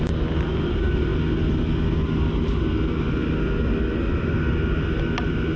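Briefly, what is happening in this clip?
A steady low rumble.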